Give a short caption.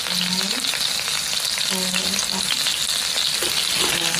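Meat, garlic and ginger sizzling in hot oil in a black pan while a metal spatula stirs them, with a steady hiss and scattered sharp scrapes and clicks of the spatula against the pan.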